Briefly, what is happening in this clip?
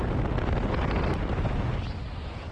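Wind buffeting and rumbling on the microphone of a camera mounted outside a moving car, mixed with road noise.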